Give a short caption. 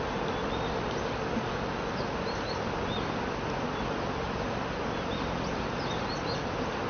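Outdoor ambience.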